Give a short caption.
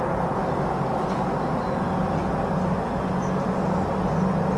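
Steady low background hum and rumble with no clear single source, and a few faint, short high chirps.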